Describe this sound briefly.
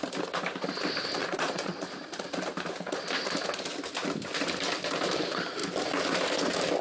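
Domestic pigeons crowding to feed from a hand: a rapid, steady clatter of beaks pecking food, with pigeons cooing.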